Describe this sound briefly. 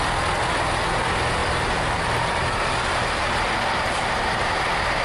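Diesel multiple-unit passenger train running past the station platform.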